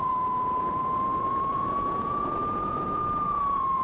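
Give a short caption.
RC plane's motor and propeller running, heard from a camera on board: a steady whine whose pitch wavers slowly up and down, over a rush of wind noise.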